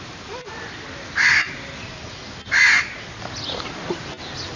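A crow cawing twice, two short calls about a second and a half apart, followed by faint high chirps of small birds.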